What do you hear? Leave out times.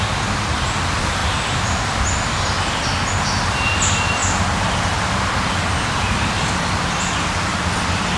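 Outdoor field ambience: a steady hiss with scattered short bird chirps and a faint low hum now and then.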